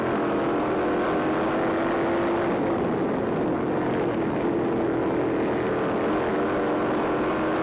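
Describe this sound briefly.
Engine of a winged Midwest Lights mini sprint car at racing speed, heard from the cockpit.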